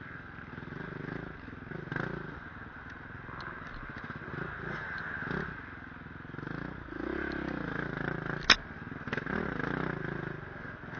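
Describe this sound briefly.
KTM dirt bike engine heard from on the bike as it is ridden, revving up and down with the throttle.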